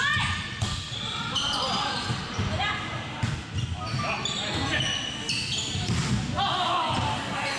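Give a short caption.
A volleyball being struck and bouncing off a hard gym floor in repeated sharp knocks during play, with players' voices calling around it.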